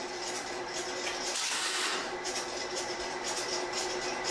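Stromberg-Carlson XY telephone switch at work: light relay clicking over a steady hum, with a burst of rapid mechanical clatter lasting about half a second, about one and a half seconds in.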